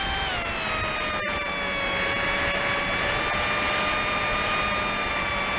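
Radio-controlled model airplane's motor and propeller whining steadily in flight, heard from the onboard camera, its pitch dropping slightly about half a second in. Heavy wind rush on the microphone runs underneath.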